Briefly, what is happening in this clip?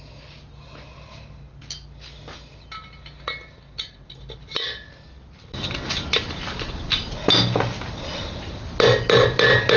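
Right-angle die grinder with a sanding disc spinning up and sanding a cast compressor part. Its whine rises and wavers under load.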